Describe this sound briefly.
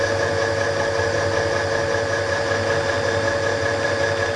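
Machine tool running steadily while a gear cutter cuts teeth in the brass cam gear blank.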